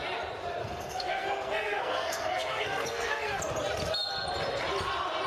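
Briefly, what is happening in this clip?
A basketball bouncing on a wooden gym floor, with voices of players and onlookers calling throughout, in a large echoing hall.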